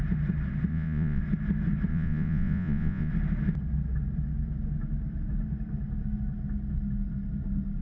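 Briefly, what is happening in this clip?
Washing machine drum turning with a load of clothes, heard from inside the drum: a steady low rumble.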